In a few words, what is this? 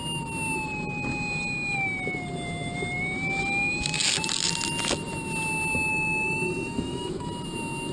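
variometer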